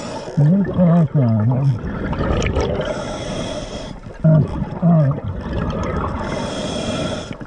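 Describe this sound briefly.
Scuba diver breathing through an Atomic regulator underwater.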